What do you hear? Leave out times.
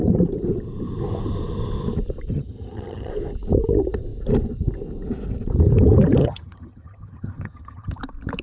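Scuba diver's breathing heard underwater.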